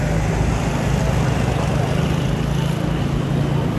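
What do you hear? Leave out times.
A motor vehicle's steady low hum over city street noise.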